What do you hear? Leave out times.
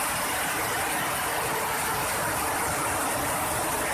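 Dry coffee cherry huller running steadily while it husks dried coffee cherries: a constant loud mechanical rattle over a steady hum.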